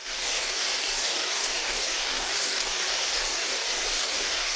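Steady, even hiss of water noise like rain falling on water, fading in at the very start and then holding unchanged.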